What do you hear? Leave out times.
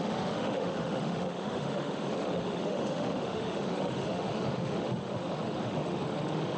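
Steady rumble and water noise of an inland motor cargo ship passing close by.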